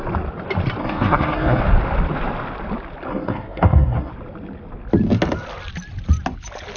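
A hooked muskie thrashing and splashing at the water's surface right beside the boat as it is netted. In the last few seconds come a series of sharp clicks and knocks.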